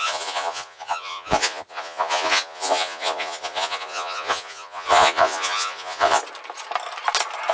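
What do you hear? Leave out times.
Scattered metallic clinks and knocks of steel tyre levers and bars working against a steel wheel rim as a large tractor tyre is levered off by hand.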